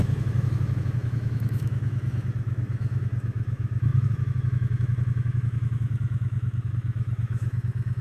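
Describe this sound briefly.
Triumph Bonneville T120's parallel-twin engine running at low road speed on light throttle, with a steady pulsing exhaust beat.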